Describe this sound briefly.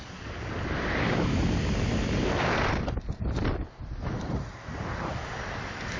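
Wind rushing over the microphone of a camera mounted on a Slingshot reverse-bungee ride capsule as it flies and tumbles through the air.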